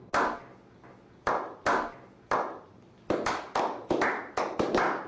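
A slow clap from a small group of people: single hand claps about a second apart at first, quickening to about four or five claps a second over the last two seconds, each clap with a short echo.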